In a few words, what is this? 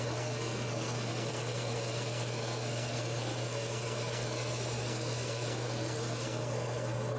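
hum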